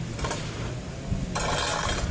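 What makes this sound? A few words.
rake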